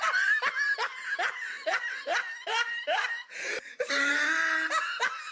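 A woman laughing in quick rising bursts, about two a second, then a longer drawn-out voice sound near the end.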